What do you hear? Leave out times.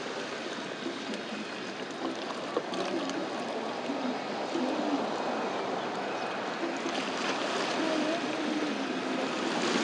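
Small waves washing against lava rocks at the foot of a sea wall.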